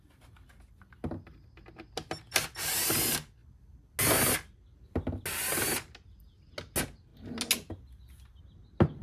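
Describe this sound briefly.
Cordless impact driver running in short bursts, backing out the screws that hold an old rear speaker in its housing.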